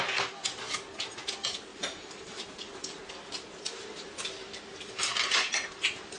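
Eating at a table: irregular small clicks and taps of a spoon and chopsticks against bowls and plates, mixed with mouth sounds of sipping and chewing, with a louder cluster just under half a second in and another around five and a half seconds in.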